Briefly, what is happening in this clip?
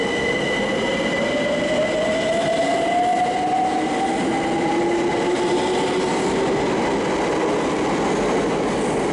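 London Overground Class 378 electric multiple unit pulling out of an underground platform. Its traction motors give a whine that rises in pitch as it gathers speed, over a steady high tone and a wheel-and-tunnel rumble that grows louder.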